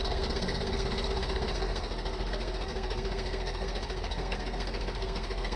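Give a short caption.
Austin LD van's engine running just after start-up, with a rapid, even knocking beat.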